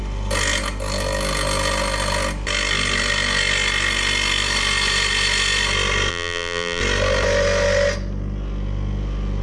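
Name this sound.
grinder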